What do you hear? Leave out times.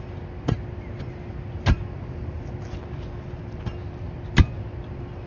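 Steel root-cutting bar (B'root Bar) jabbed down into a post hole, five sharp chopping strikes at uneven intervals as its blade hits and cuts through tree roots in the soil.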